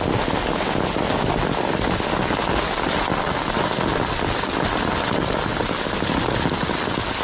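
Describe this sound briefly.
Steady rain, the drops pattering close on an umbrella held overhead.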